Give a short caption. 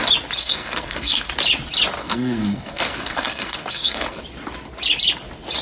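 Small birds chirping repeatedly in short high notes.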